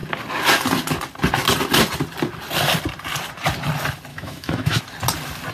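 A cardboard mailer box being torn open and handled: irregular sharp rips, rustles and knocks of cardboard.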